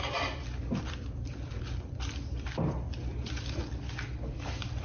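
Fork tossing salad leaves in a bowl: faint rustling and light scrapes, with one louder thump just under three seconds in.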